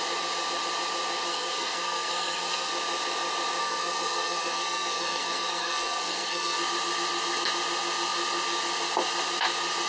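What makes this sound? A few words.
cooling fan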